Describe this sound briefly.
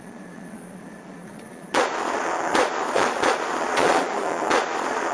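AR-15 rifle fired semi-automatically, each shot echoing and fading slowly off the range walls.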